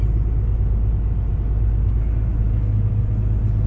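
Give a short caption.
Valtra tractor's diesel engine running steadily while packing a silage clamp, heard from inside the cab.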